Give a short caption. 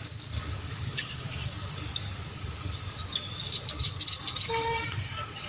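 Outdoor insect and bird sounds.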